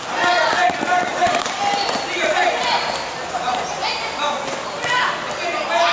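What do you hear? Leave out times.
A basketball bouncing on a hard court as it is dribbled.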